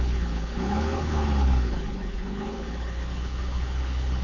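Car engine running, revving up and falling back about a second in, then settling to a steady idle.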